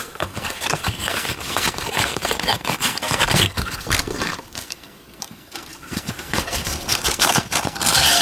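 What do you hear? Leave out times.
Hands tearing open a cardboard Topps Chrome blaster box and pulling out its wrapped card packs.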